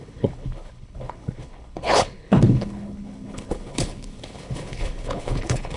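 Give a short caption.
Plastic shrink-wrap being torn off a sealed box of baseball cards.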